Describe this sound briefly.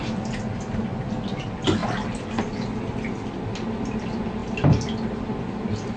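Bathwater splashing and dripping as a baby Java macaque moves about in a shallow bathtub, over a faint steady hum.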